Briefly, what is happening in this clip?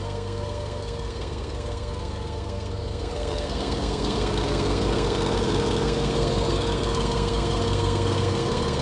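Antonov An-2's nine-cylinder, 1000 hp radial engine and four-blade propeller running steadily.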